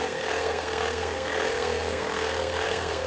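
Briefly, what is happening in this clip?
Handheld percussion massage gun running with a steady hum while its head pulses against the muscles of a person's shoulder.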